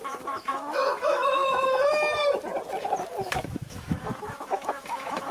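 A flock of Kuroiler chickens clucking, with a rooster crowing once about half a second in, a long call of about a second and a half. A single sharp knock comes a little past the middle.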